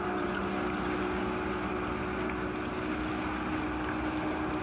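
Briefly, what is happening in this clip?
Motorboat engine running steadily at constant speed, a low even drone over a hiss of wind and water.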